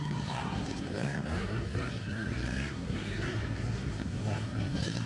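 Motocross dirt bike engines running and revving around the track, heard as a steady low drone with a few faint rising and falling whines as the bikes change speed.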